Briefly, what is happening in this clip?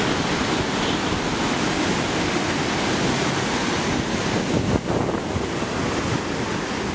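Augrabies Falls on the Orange River: a steady, loud rush of falling water, with wind buffeting the microphone.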